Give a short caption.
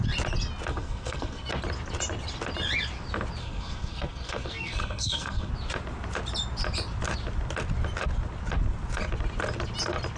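Small birds chirping in the background over many short clicks and knocks.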